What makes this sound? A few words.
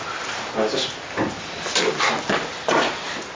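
handling noise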